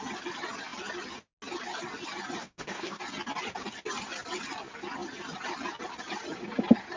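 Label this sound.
water spray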